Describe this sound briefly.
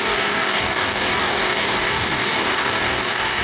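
Toyota 2AZ-FE 2.4-litre four-cylinder engine running at idle, heard from the open engine bay.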